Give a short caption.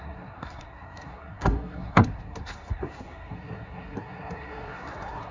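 Steady outdoor background noise.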